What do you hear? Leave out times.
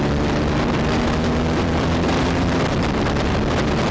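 Hyosung GT250 Comet's 250 cc V-twin engine running under way, heard from the rider's helmet.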